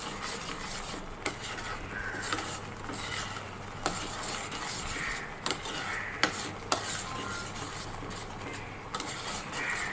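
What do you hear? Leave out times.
Steel spoon stirring and scraping boiling tamarind pulp in a steel kadai, with frequent light clinks against the pan and bubbling as the pulp cooks down toward a thick paste, over a low steady hum.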